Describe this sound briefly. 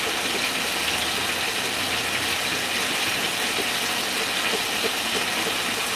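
Food frying in a pan over a gas flame: a steady sizzling hiss with a few faint crackles.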